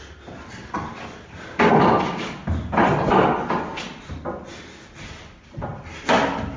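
A wooden frame knocking and scraping against a concrete floor, a few sharp clatters that echo in the bare room, the loudest about two and three and a half seconds in, another near the end.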